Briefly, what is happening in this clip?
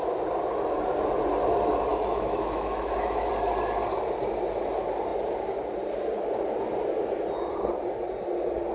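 Steady road traffic on a busy city street: cars and buses passing.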